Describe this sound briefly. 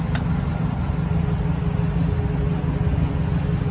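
2012 GMC Sierra pickup's engine idling steadily, heard at the exhaust.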